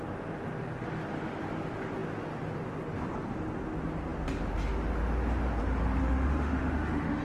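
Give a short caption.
A Mercedes-Benz saloon driving over cobblestones, its engine running steadily and growing louder as it comes closer.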